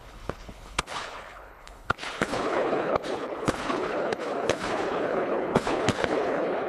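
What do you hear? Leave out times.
Blackboxx 'Vogelschreck' salute battery firing.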